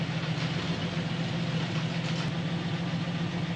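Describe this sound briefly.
Toyota Land Cruiser FJ55 engine running steadily at low speed, just fitted with a new HEI distributor; the owner says it still has a slight miss, which could be just a cold carburetor.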